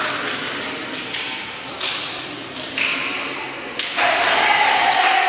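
Volleyball hits: several sharp thuds of the ball being struck during play. About four seconds in, loud cheering and shouting from many voices breaks out.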